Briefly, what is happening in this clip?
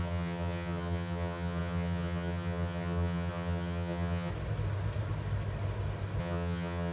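Steady low hum and rush from a gas stove cooking a simmering tomato soup in a wok, with faint crackle.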